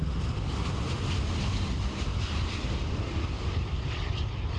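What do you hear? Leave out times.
Jet engine noise from an Airbus A350 XWB with Rolls-Royce Trent XWB engines as it lands, a steady heavy rumble mixed with wind noise on the microphone.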